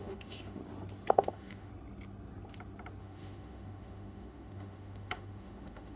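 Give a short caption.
Handling of an open plastic three-pin mains plug and its cable as the wires are fitted to the terminals: scattered small clicks and taps.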